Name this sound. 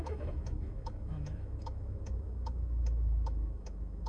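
turn signal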